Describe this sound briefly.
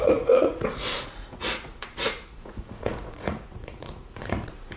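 A man's crying tailing off: a few short gasping sobs.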